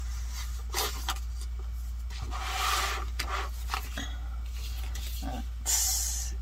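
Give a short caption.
Paper being handled on a desk: a few short rustles and slides of paper and a booklet, with pen scratching on paper between them.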